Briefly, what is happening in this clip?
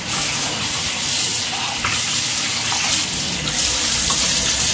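Kitchen tap running into a stainless steel sink and over a metal bowl of raw chicken wings being rinsed.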